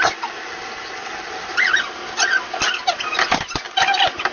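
Plastic bag rustling and crinkling with squeaks, among scattered small knocks and clicks of things being handled at an open refrigerator.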